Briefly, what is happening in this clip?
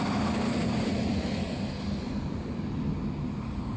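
Heavy diesel tractor-trailer dump trucks hauling snow pass close by one after another, their engines running loud over tyre noise on the wet road.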